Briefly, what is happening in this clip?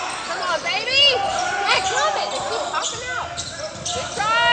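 A basketball game on a hardwood gym floor: the ball bouncing as it is dribbled, many short sneaker squeaks, and players' and spectators' voices echoing in the large hall.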